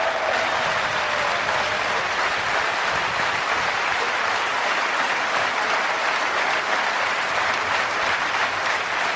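A large crowd in stadium stands applauding, with steady sustained clapping.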